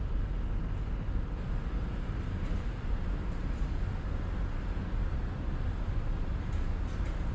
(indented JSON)
{
  "title": "Traffic and repairs in the pavement",
  "latitude": "41.39",
  "longitude": "2.15",
  "altitude": "71",
  "timezone": "Europe/Madrid"
}